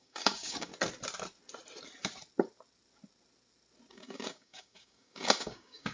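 Small paper snips cutting through folded designer paper: a quick run of snips in the first second and a half, then scattered clicks and paper rustles, with a louder one near the end.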